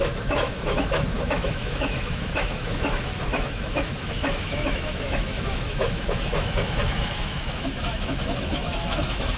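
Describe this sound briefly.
Steam rollers running under their own steam.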